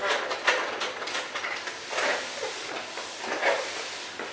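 Spray mop's flat microfiber pad swishing in repeated irregular strokes over a wet, soapy tiled floor.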